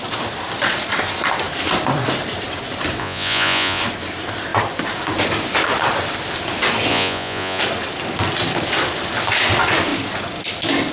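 Scattered rustling of papers and light knocks and clicks on a table, with one louder knock about nine and a half seconds in.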